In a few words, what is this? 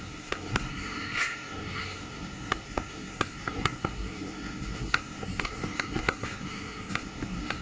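phone button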